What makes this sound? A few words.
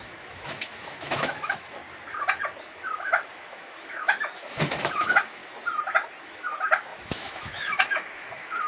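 poultry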